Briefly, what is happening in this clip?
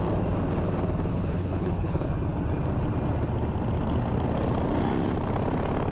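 Harley-Davidson Sportster V-twin motorcycle engine running steadily under way, its pitch rising and falling as it accelerates and shifts.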